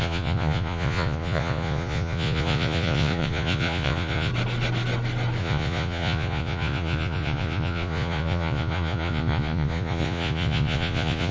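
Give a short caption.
Coloured pencil rubbing across paper in steady shading strokes, over a constant low hum.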